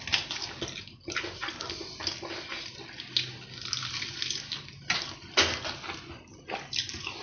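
Irregular crisp crackles and crunches of a fried chicken drumstick's crispy coating being broken open and bitten.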